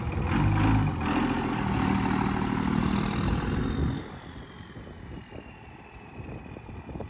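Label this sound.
truck engine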